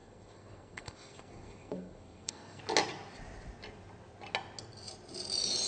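Light metal clicks and knocks as a knife jig is set onto and shifted along the steel support bar of a Tormek T-8 wet grinder, the sharpest knock about three seconds in. A short scraping hiss of about a second follows near the end.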